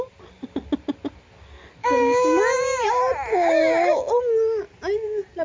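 A toddler vocalizing without words in a whiny, half-crying way. A few short clicks come first, then a loud, wavering, cry-like wail of about three seconds, then a few shorter whimpers near the end.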